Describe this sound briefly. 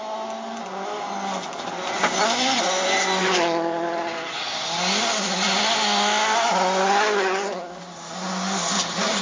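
Citroën C4 WRC rally car at full attack on a gravel road, its engine note rising and falling again and again as the driver works through the gears. Gravel spray hisses in the loudest stretches. The car grows louder as it approaches.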